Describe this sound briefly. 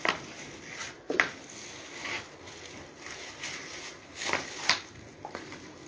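Stacks of kites being handled and laid on top of one another: rustling and crinkling of the kite sheets.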